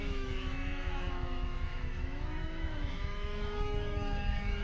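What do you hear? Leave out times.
The two-stroke Fox .45 glow engine of a Combat Airmadillo RC model airplane running in flight overhead. Its note rises and falls in pitch again and again as the plane turns and passes, over a low rumble.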